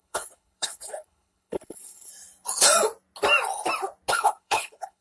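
A woman coughing in a fit: two short coughs, a breath in, then a louder run of harsh repeated coughs from about two and a half seconds in.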